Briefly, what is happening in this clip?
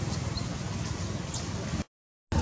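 A small engine idling steadily, a constant low hum.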